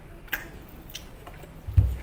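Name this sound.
chewing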